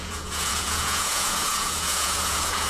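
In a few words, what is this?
paper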